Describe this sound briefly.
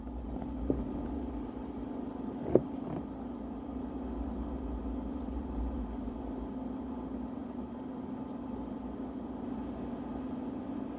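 Small hard clicks and scrapes of a plastic DVD case being handled and picked at with a headphone jack to open its wrap.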